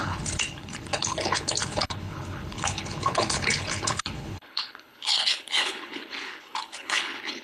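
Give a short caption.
Close-up eating sounds.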